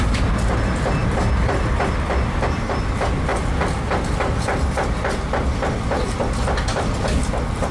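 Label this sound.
knocking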